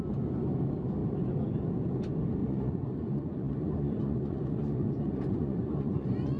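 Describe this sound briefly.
Steady cabin noise of an Airbus A330-300 in flight, heard from a window seat over the wing: a deep, even rumble of engines and airflow.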